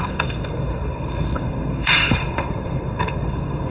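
Plastic cap of a brand-new spice container being worked at by hand: a few faint clicks, then one sharp click with a brief rasp about two seconds in. The top is stuck and hard to get off.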